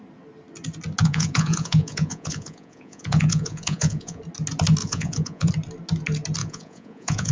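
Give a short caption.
Typing on a computer keyboard: quick runs of keystrokes.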